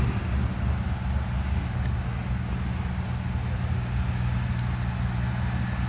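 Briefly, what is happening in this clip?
Engine idling steadily, a low even hum.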